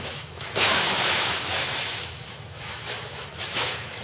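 Wrapping paper being ripped and crumpled off a present, in bursts of rustling and tearing, the loudest starting about a second in.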